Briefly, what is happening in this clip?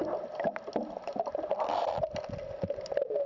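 Muffled underwater sound beneath a boat hull.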